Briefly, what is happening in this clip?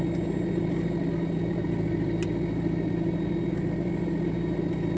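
Fishing boat's inboard engine running steadily under way.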